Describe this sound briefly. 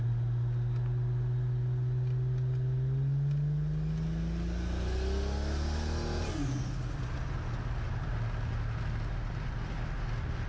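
Turbocharged Toyota 1JZ straight-six, heard from inside the Cressida's cabin.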